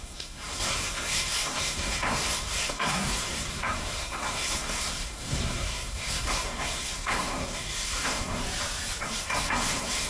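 Hand-sanding primed aircraft fabric: faint, irregular rubbing and scraping strokes about once a second, with a sharper knock about two and a half seconds in.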